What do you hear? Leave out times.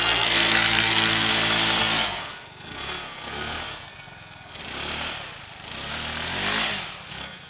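Baotian Tanco 50cc scooter engine held at high revs for a burnout, the rear wheel spinning on grass.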